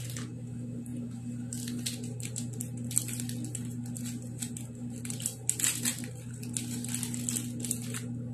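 Plastic chocolate-bar wrapper being torn open and crinkled by hand. The crinkling comes in short crackles, mostly between about one and eight seconds in, over a steady low hum.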